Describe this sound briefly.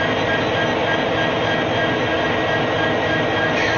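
Diesel locomotives idling steadily, joined by the diesel engine of a road fuel tanker truck as it pulls up alongside. Short hisses of air sound a few times.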